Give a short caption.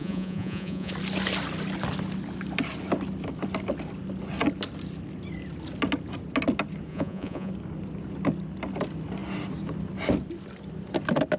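A steady low engine hum.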